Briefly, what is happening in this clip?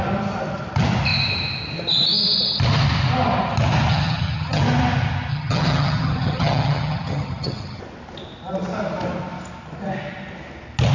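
A basketball being dribbled on a gym floor, each bounce a sharp thud echoing in the hall, at an uneven pace, with short high sneaker squeaks from players moving on the court.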